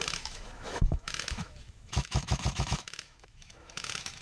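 Airsoft electric M4 rifle firing close by: a single shot about a second in, then a rapid burst of about seven shots a second later. Fainter rattles of airsoft fire come before and after.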